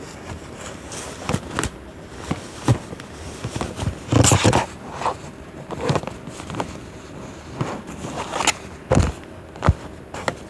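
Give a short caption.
Handling noise from a baby doll and its clothes being worked close to the microphone: irregular rustles, clicks and knocks.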